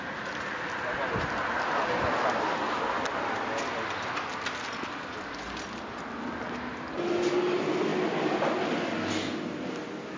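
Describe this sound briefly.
Indistinct talking over steady city street noise, with a few sharp clicks.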